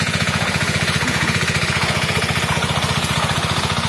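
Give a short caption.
A small engine running steadily at one constant speed, its even pulse unchanged throughout.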